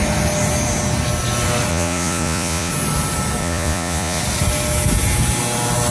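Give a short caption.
Corded electric dog clippers buzzing steadily as they are run through a dog's long, shaggy coat.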